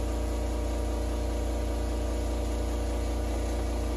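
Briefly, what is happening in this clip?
Small electric pump motor running steadily with a low hum while bleeding air from the rear shock's damper.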